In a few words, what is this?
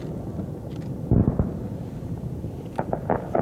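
fireworks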